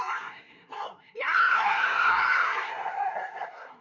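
People screaming loudly together for about a second and a half, starting a little over a second in, after a short high squeal at the start.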